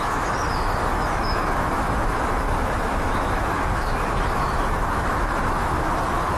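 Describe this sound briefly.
Birds calling over steady faint outdoor background noise.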